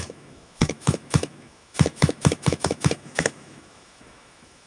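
Computer keyboard keystrokes typing a number: one key, then three, then a quick run of about seven.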